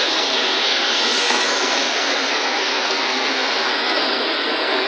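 Hamburger patties sizzling steadily in a hot frying pan.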